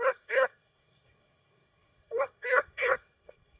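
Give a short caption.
Frogs croaking: about ten short calls, some in quick pairs.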